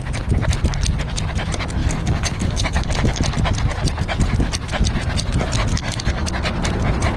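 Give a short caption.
A corgi panting right at a collar-mounted camera's microphone, with a fast, irregular run of clicks and knocks as it moves.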